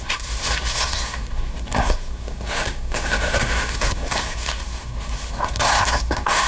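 Scissors snipping through a paper band wrapped around a cardboard mailer box, with a few sharp snips among paper rustling and the box being handled.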